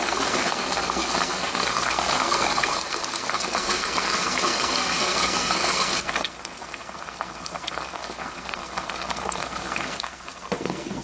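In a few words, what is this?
boiling liquid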